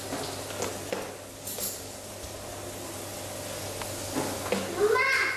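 A few light knocks and clicks over steady room noise with a low hum, and a voice briefly about four and a half seconds in.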